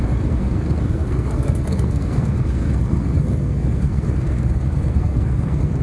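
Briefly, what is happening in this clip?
Motorcycle engines rumbling steadily at low speed in slow traffic, with crowd voices behind.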